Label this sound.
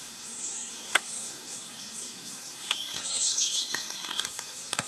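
outdoor ambience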